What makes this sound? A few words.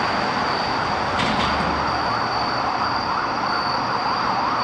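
siren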